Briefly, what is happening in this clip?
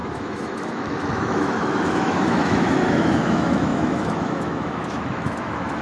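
Cab-over semi-truck with a loaded flatbed trailer driving past at speed.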